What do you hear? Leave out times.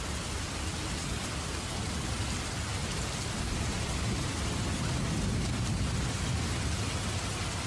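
Rain falling steadily, an even hiss throughout.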